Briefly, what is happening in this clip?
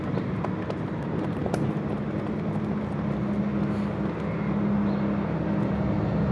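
Dirt-track race car engines running practice laps at a distance, a steady drone that swells and fades as the car goes around the oval.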